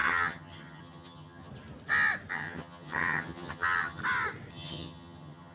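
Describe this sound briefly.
A flock of house crows cawing, short harsh calls from several birds coming at irregular intervals, some in quick runs of two or three.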